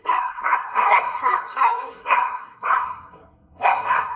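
A dog barking rapidly over and over, about ten short barks in quick succession.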